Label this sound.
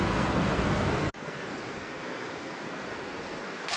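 river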